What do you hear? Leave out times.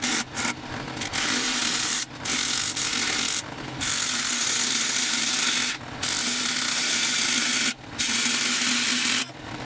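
Bowl gouge cutting a spinning end-grain cherry bowl blank on a wood lathe: a loud, rough scraping of the tool on very hard wood, cut by many brief gaps as the tool comes off the wood, over the lathe's steady low hum.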